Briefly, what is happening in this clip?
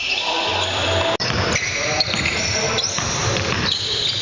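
Live sound of an indoor basketball game: a basketball bouncing on a hardwood gym floor, with players' voices calling out indistinctly, echoing in a large gymnasium.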